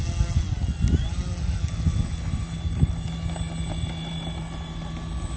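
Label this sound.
RC airplane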